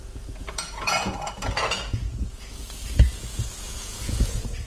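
China plate clinking and clattering as it is handled and set down, then rounds of goat cheese sizzling in a hot grill pan, with a single thump about three seconds in.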